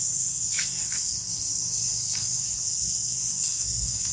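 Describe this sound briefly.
Steady, high-pitched chorus of insects, with short faint clicks and chirps scattered through it.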